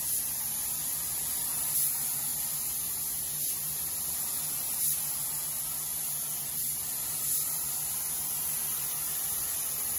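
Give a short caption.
Gravity-feed compressed-air paint spray gun hissing steadily as it lays on a coat of automotive base coat.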